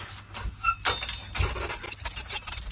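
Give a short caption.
Ratchet wrench clicking in quick runs as it backs off a freed leaf-spring U-bolt nut, with scattered metal clinks and a steady low hum underneath.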